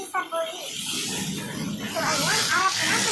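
A voice speaking over loud street noise. The rushing noise swells up about half a second in and stays loud.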